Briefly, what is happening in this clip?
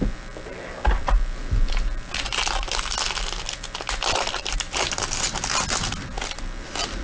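The foil wrapper of a 2021 Bowman Draft baseball card pack being torn open and crinkled by hand.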